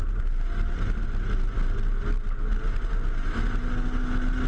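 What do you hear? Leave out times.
Silver hatchback at racing speed on a track, heard from a camera on the outside of the door: heavy wind rush and rumble over the mic with engine and tyre noise, the engine note faintly climbing and breaking off again and again as it pulls through the gears.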